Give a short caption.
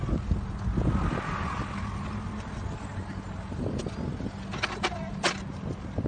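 Volvo road-rail excavator's diesel engine running steadily.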